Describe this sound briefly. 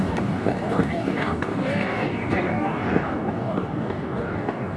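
Indistinct shouts and calls from players and spectators at a youth soccer game, overlapping throughout, with a few sharp knocks scattered among them.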